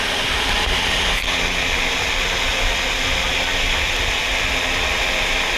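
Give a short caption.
Turbocharged Scion FR-S's FA20 flat-four engine idling.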